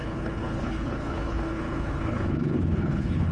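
Engine of a food-safety testing van idling: a steady low rumble with a steady hum over it, swelling louder for a moment about two seconds in.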